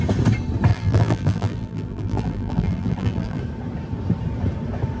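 Express train running, its coach wheels clattering over rail joints: an irregular string of knocks over a steady rumble, thickest in the first two seconds.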